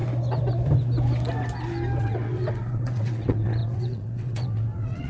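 Bantam chickens clucking, with many short high calls, over a steady low hum and a few short knocks.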